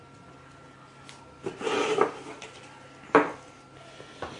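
Handling noise from a tablet on a paper sleeve on a wooden table: a short scraping rustle about two seconds in, then a sharp knock a second later and a fainter tap near the end.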